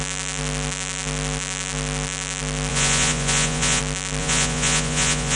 Soundscapes > Other
Light Pattern
Infra red recording of lights, recorded on zoom h2n.